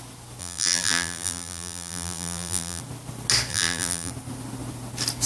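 Switches on a strobe light control box clicking: three pairs of short, sharp clicks, the last pair fainter, over a low steady hum.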